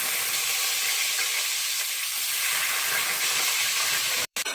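Garlic sizzling loudly in hot oil in a steel kadhai as it is stirred with a ladle, the first step of tempering a vegetable curry. The steady sizzle cuts off abruptly near the end.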